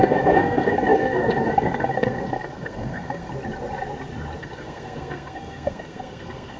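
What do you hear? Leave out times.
A scuba diver breathing underwater through an open-circuit regulator: a short high hiss from the demand valve on each inhale, and a longer rush of exhaust bubbles on each exhale.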